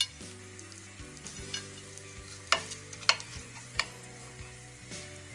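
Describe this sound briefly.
Kitchen knife slicing through a jellied chicken aspic loaf, with several sharp clicks as the blade meets the glass plate beneath it.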